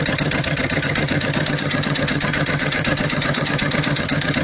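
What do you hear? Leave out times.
Homemade scrap-built Stirling (hot-air) engine running steadily, its flame-heated cylinder and flywheel mechanism making a rapid, even clatter.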